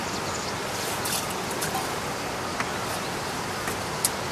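Steady low background hiss with three faint, short clicks spread through it.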